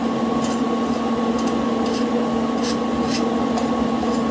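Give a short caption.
Stick (arc) welding on steel plate: over a steady hum, scattered scratches and clicks.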